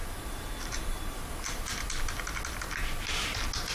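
Computer keyboard typing, faint: a single keystroke about a second in, a quick run of about ten keystrokes from about one and a half seconds in, then a few more near the end.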